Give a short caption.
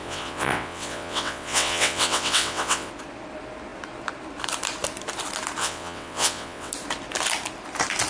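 Small clear plastic bag holding cables and screws crinkling as it is handled and lifted out of a small box, in clusters of quick crackles.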